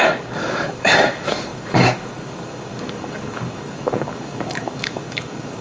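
Three short, sharp mouth sounds about a second apart as a spicy tomato-paste drink is tasted, followed by a few faint small clicks.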